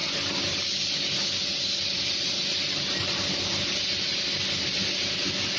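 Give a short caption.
Factory machinery of a powder coating line.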